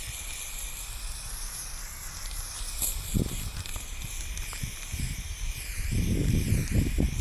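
Aerosol spray paint can hissing steadily as paint is laid on a wall to fill in a graffiti piece. A low rumble joins it for the last few seconds.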